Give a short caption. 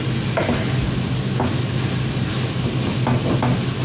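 Corn frying in a nonstick skillet with a steady sizzle, stirred with a wooden spatula that knocks and scrapes against the pan about a dozen times at an uneven pace.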